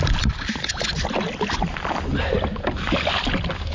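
Sea water slapping and lapping against a drifting jet ski's hull, with a steady rumble of wind and water and scattered small knocks of fishing gear being handled. A few loud sharp knocks come just after the start.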